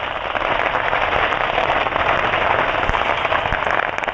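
Fireworks stock burning in a stand fire, going off as a dense, continuous crackle of small pops, with two dull thumps a little after three seconds in.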